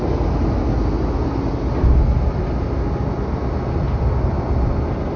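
Cat 740 GC articulated truck's diesel engine running while its dump body lowers under the assisted hoist system. The revs drop back from high idle as the body nears the bottom, to spare the hoist cylinders harsh impacts.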